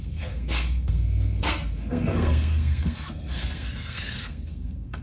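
Stihl HT-101 pole saw's splined steel drive shaft being slid up through its tube and liner: faint scraping with a few light clicks.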